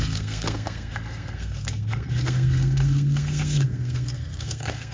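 Paper envelopes and receipts being handled: rustling and crinkling with scattered small clicks, over a low steady hum.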